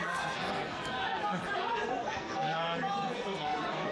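Several people talking at once in indistinct, overlapping chatter.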